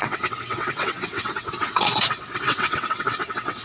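Spice bottles handled over a pan: a few light clicks and taps of caps and containers, with a cluster of them about two seconds in. A faint steady high hum sits underneath.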